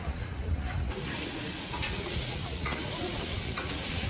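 Yakisoba noodles sizzling on a flat steel griddle, with metal spatulas scraping and clacking against the plate as the noodles are turned.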